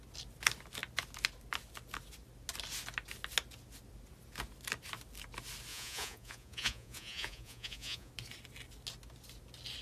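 Hands pressing and smoothing a piece of lace onto a glued paper cover, with faint rustling of fabric and paper and scattered light clicks and taps.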